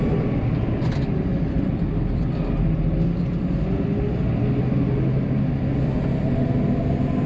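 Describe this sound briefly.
Snowplow vehicle's engine running steadily under way, its pitch rising and falling as the revs change, with a couple of faint clicks.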